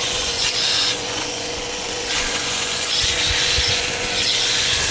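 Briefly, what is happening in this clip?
Vacuum cleaner running, with a constant motor whine and an airflow hiss that dips and swells as the nozzle is moved around the amplifier chassis, sucking up loose dust and corrosion debris.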